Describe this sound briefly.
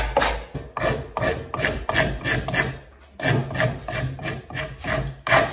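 Hand rasp and file cutting into a wooden axe handle of ash and walnut in quick, repeated strokes.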